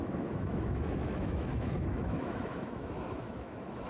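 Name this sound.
ocean waves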